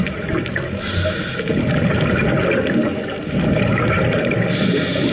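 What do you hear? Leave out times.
Underwater sound of scuba breathing.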